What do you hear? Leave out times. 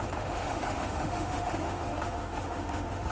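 Wheeled front-loader tractor's diesel engine running steadily at low revs, with a few faint bird chirps over it.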